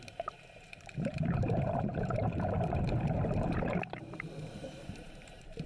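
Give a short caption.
Scuba diver breathing through a regulator, heard underwater.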